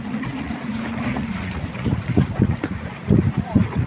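A boat's motor hums steadily, its pitch dropping slightly about one and a half seconds in as the boat eases off. Wind buffets the microphone with irregular low thumps.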